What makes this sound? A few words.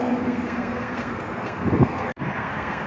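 road traffic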